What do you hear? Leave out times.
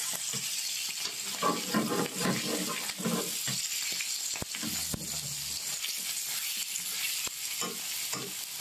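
Fermented fish pieces with sliced shallots and garlic sizzling in oil in a wok, with a steady hiss, while a metal spatula scrapes and stirs them against the pan in irregular strokes.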